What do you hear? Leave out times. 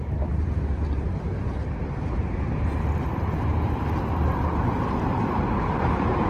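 City street traffic.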